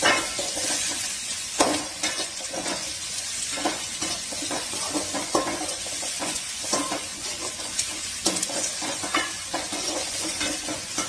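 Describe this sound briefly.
Sliced onions sizzling in hot oil in a metal kadai.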